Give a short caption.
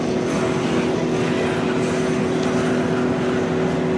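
Double-stack intermodal container well cars rolling past at speed.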